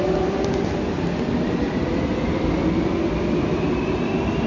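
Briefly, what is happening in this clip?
Madrid Metro electric train accelerating: the traction motor whine climbs steadily in pitch over loud running noise.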